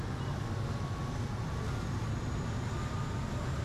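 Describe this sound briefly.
Passenger boat's engines running steadily under way, a deep constant rumble, with the churning rush of its propeller wake over it.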